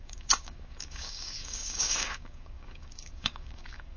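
Close-miked mouth sounds on a stick of yellow rock candy. There is one sharp crack about half a second in, then a longer noisy stretch of crunching and wet mouth sounds that peaks about two seconds in, and a smaller click near the end.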